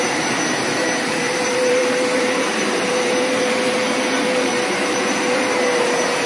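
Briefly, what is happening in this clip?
Hoover Power Scrub Deluxe FH50150 carpet washer running steadily on its wash setting with the spray trigger held. Its motor makes a constant whirring hum with a steady whine.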